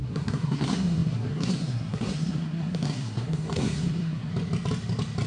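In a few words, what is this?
V-twin engine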